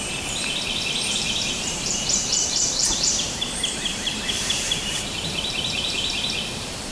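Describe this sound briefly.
Songbirds singing repeated short, rapid trilled phrases, one after another, over a steady outdoor background hiss.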